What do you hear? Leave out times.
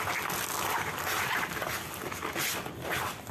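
A folded diamond painting canvas rustling and crinkling as it is handled and smoothed out.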